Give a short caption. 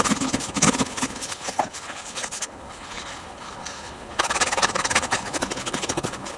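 A large sheet of corrugated cardboard being handled.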